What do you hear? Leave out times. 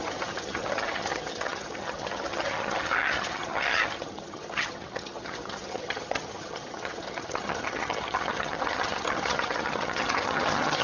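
Sauce with shiitake mushrooms and scallions sizzling and bubbling in a stainless steel skillet as it is stirred with a wooden spatula.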